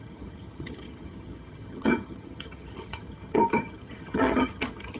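A wooden spoon knocking and scraping against a glass bowl while scooping up rice, with a sharp clink about one and a half seconds in and a few more short clatters with brief ringing about three and a half and four and a half seconds in.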